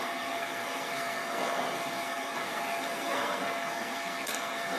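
Steady background hiss with a faint hum, and a single sharp click about four and a half seconds in.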